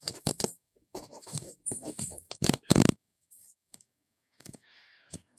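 Wooden ladle stirring watery chicken curry in an aluminium pot, knocking and scraping against the pot's sides. A quick run of clinks and knocks, the loudest a little after two and a half seconds in, then only a few faint taps.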